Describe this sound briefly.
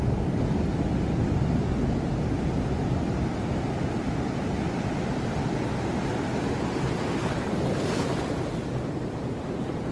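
Ocean surf breaking and washing up the sand in a steady rush, with wind buffeting the microphone.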